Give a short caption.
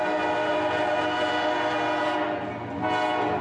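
Diesel locomotive air horn sounding long blasts for a grade crossing.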